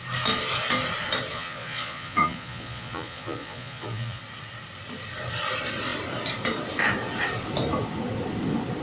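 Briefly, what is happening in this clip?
Metal spoon stirring and scraping in a pot of frying onion, ginger-garlic and tomato paste masala, with a few sharp scrapes against the pot.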